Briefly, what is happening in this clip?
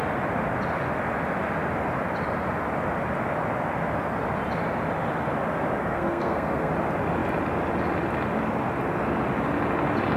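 Steady outdoor rumble of a distant engine.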